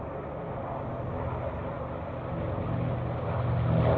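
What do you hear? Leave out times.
Twin Wright R-2600 Cyclone radial engines of a B-25J (PBJ) bomber running hard with their propellers as the plane climbs out after takeoff.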